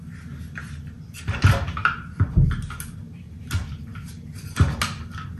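Plastic hand-press dumpling maker being handled and set down on a hard tabletop: a scatter of sharp plastic clicks and knocks, with a heavier low thump about two and a half seconds in.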